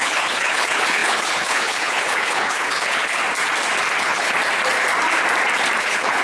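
Audience applauding: even clapping that starts at once and holds at a steady level.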